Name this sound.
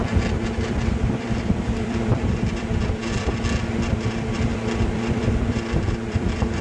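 electric fan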